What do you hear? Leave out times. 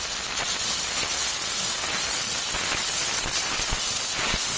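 Oxy-fuel cutting torch hissing steadily as its oxygen jet cuts through thick steel plate.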